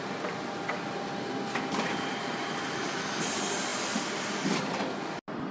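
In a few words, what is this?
boring machine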